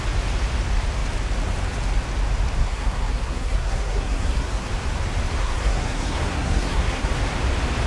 Tempelhofer Feld, Berlin, Deutschland - summer afternoon, wind
fresh breeze in poplar trees, bright summer Monday afternoon.
(Sony PCM D50, Primo EM172)
Berlin, Germany